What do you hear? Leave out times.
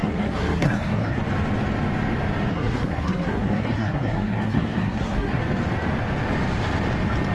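Scania L94UB bus's diesel engine and ZF automatic transmission running steadily under way, heard from inside the passenger saloon.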